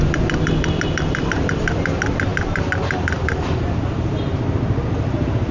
Tehran Province, Tehran, Enghelab, St, Tehran University - BRT 1, Iran - Toy seller